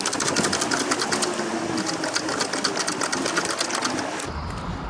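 Socket ratchet clicking rapidly in quick runs, with a brief pause about two seconds in; the clicking stops a little after four seconds.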